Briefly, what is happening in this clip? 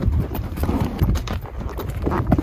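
Horses walking, their hooves clopping at an uneven pace on dry sandy, stony ground.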